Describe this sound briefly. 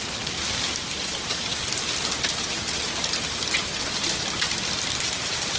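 Heavy rain and pea-size hail falling on a wooden deck, with many sharp ticks of hailstones striking.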